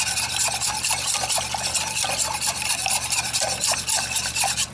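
Wire whisk scraping and clicking rapidly against the sides and bottom of a stainless steel saucepan as it stirs a thick butter-and-cream sauce.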